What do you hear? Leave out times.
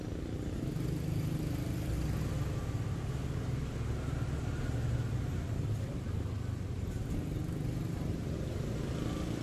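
Motorcycle riding through city street traffic: a steady engine rumble with the noise of other vehicles around.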